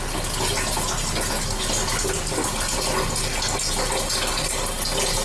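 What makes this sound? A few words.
pouring water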